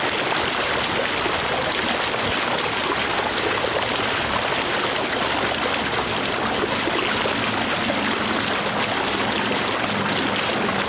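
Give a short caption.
Los Angeles River water running steadily, an even, loud rush of water noise.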